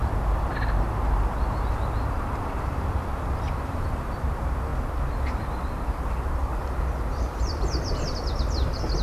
Барнаул, Алтайский край, Россия - Малаховские болота
Marsh near Malakhov street, Barnaul. Frogs, birds, distant tram, ambient sounds.
Altayskiy kray, Russia